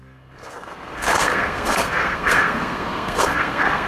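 Footsteps on a beach of large rounded pebbles, about five steps starting a second in, over the steady wash of the sea.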